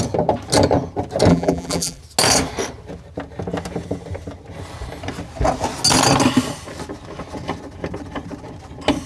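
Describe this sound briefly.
Pliers and hands loosening the nuts of braided steel supply lines from brass shut-off valves, disconnecting a sink's water supply: scattered metal clicks, knocks and scrapes.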